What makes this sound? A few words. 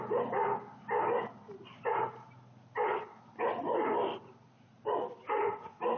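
dog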